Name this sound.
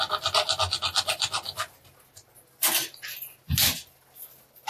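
saw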